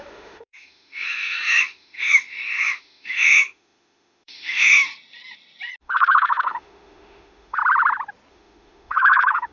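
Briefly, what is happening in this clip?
A run of animal calls. First come a few short whining beaver calls.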